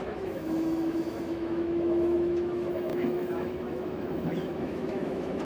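VR Dm7 'Lättähattu' diesel railbus running along the track, a steady rumble of engine and wheels on rail. A single steady tone joins it about half a second in and holds until near the end.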